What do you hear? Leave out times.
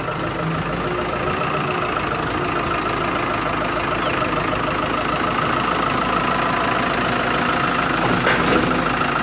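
A vehicle's engine idling steadily.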